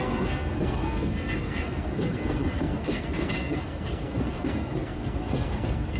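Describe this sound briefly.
Passenger train departing, heard from on board: a steady rumble with wheels clacking irregularly over rail joints and points as it pulls out of the station.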